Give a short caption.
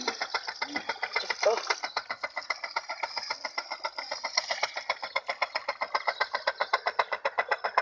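12-volt DC motor on a water pump, powered from a car battery, running with a fast, even pulsing hum.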